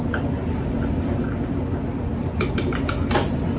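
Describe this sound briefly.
Metal spoon stirring a thick paste in a drinking glass.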